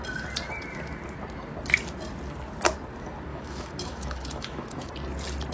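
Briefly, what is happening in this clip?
Hands kneading and pressing clear slime in a glass bowl: faint wet squishing with many irregular sticky clicks and pops.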